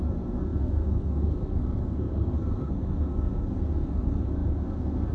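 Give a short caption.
Steady low hum of a stationary BLS RABe 515 double-deck electric multiple unit, its on-board equipment running while it stands at a platform.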